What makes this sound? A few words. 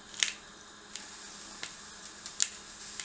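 pepper mill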